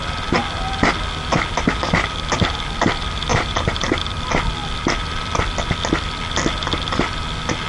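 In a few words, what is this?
mouth clicks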